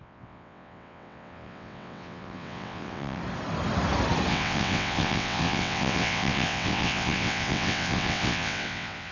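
LNER Intercity 225, a Class 91 electric locomotive hauling Mk4 coaches, passing through at speed: a rush of wheel-on-rail noise and air that builds over about four seconds, stays loud with a fast clatter of wheels for about five seconds, then falls away near the end.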